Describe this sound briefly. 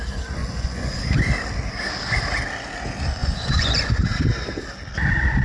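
Redcat Volcano EPX Pro RC monster truck's 3300 kV brushless motor whining as the truck runs on 3S.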